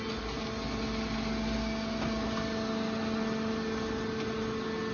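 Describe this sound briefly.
Hydraulic scrap metal baler's power unit running, a steady pitched hum that grows stronger and weaker a few times as the load on the pump changes.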